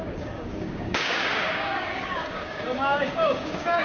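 Starter's pistol fired once about a second in, a sharp crack that echoes on in the rink, starting a short-track speedskating race. Voices call out from the stands after it.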